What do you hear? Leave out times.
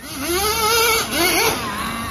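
Small nitro engine of an XTM X-Cellerator RC monster truck, its whine rising and falling in pitch as the throttle is worked.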